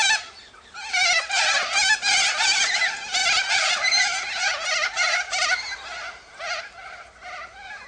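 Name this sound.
cockatoo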